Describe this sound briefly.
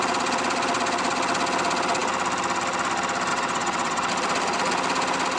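Janome Memory Craft 9450 computerized sewing machine running steadily as it stitches an automatic buttonhole with the automatic buttonhole foot, played back at double speed.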